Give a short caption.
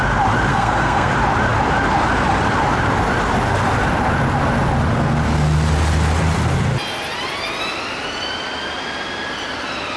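Police car sirens on a fast yelp, sweeping rapidly up and down, with vehicle engines and traffic rumbling beneath.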